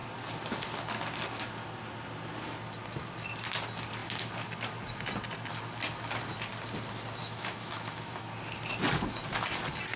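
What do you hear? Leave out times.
Metal tags on a small dog's collar jingling irregularly as it moves about, with scattered light taps and clatter.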